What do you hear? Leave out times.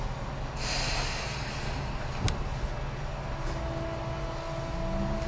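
Tobu 9000 series electric commuter train pulling away.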